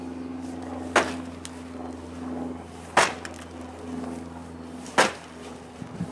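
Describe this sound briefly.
Steady low hum of the inflatable T-rex costume's blower fan.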